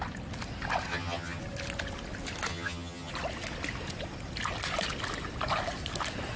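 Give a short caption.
Feet wading through shallow pond water: irregular soft splashes and sloshes.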